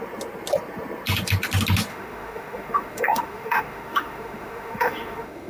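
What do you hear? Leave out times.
Computer keyboard keys clicking faintly.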